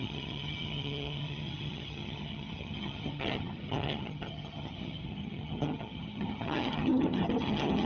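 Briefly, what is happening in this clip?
Sany 220 hydraulic excavator's diesel engine running steadily under load while it works quarry stone.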